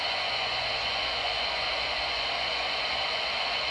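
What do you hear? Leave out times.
Steady static hiss from a Voyage CB radio's speaker on an open AM channel, with no voice coming through. A faint low hum comes and goes under the hiss.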